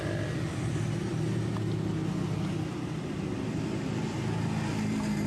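Passing road traffic: a steady low engine rumble.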